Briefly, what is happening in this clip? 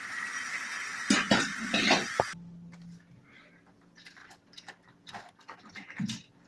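Two battery-powered toy train engines running along plastic track with a steady rattling whir.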